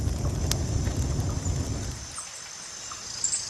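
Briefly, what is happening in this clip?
Wood campfire crackling and popping over a low rush of flame.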